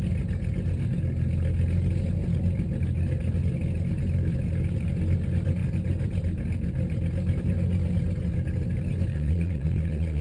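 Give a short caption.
Twin inboard engines of a 1998 Sea Ray 330 Sundancer cruiser idling in gear at dead slow: a steady, low drone.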